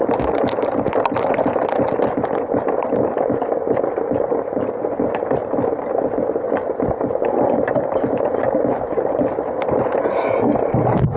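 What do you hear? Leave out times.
Steady rain, dense drops ticking close to the microphone.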